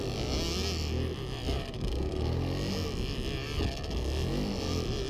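Several off-road vehicle engines running at once, their pitch rising and falling as they rev up and ease off.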